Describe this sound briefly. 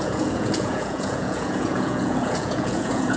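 A purse seiner's engine and hydraulic deck machinery running steadily with an even hum, with a few faint clicks.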